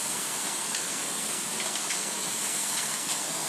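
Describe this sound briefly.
Concept2 indoor rowing machine in use: its fan flywheel whooshing steadily.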